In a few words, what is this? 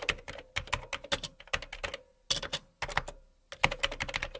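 computer keyboard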